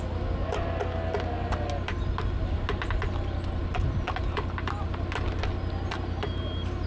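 A hen pecking feed pellets from a hand-held plastic scoop: quick, irregular taps of its beak on the plastic, a couple a second. A short cluck comes about half a second in.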